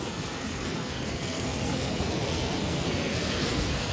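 Steady beach ambience: an even rushing noise, heaviest in the low end, of wind and surf with no distinct events.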